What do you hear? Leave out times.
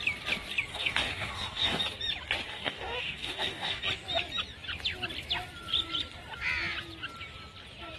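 Grey francolins calling in bouts of rapid, high, squeaky notes.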